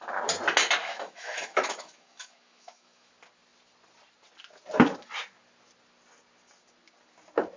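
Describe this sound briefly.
Wooden fascia strip being handled and fastened to a layout edge with a pneumatic brad nailer.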